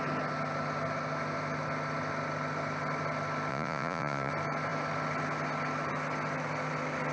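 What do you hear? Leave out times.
John Deere combine harvester and tractor running steadily while the combine unloads grain into a trailer.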